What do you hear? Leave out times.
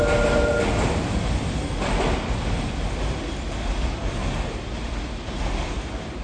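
Fukuoka City Subway 1000-series electric train (Hitachi IGBT VVVF drive) running away from a station, its rumble and wheel noise fading as it pulls off.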